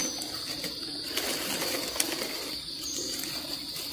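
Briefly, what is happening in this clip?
A steady, high-pitched insect drone from the forest, with scattered faint clicks and rustles.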